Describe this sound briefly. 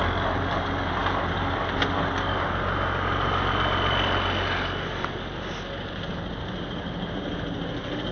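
Oliver 1955 tractor engine running steadily at working speed with the stalk chopper.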